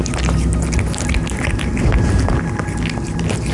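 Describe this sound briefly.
A cat eating wet food chunks in sauce from a saucer, close to the microphone: wet chewing and mouth sounds with many sharp, irregular clicks.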